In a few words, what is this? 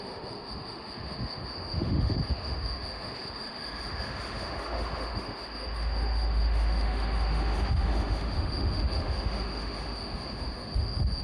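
noise, insects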